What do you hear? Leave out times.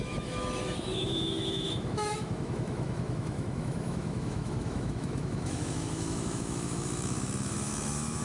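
Royal Enfield Classic 350's single-cylinder engine running steadily under way, heard from the rider's seat.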